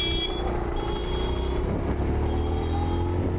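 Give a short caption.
Motorcycle engine pulling away from a stop, its pitch climbing slowly as the bike gathers speed.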